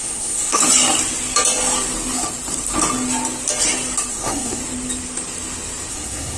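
Potatoes frying in mustard oil in a wok: a steady sizzle, with a metal spatula scraping and knocking against the pan several times as the potatoes are turned.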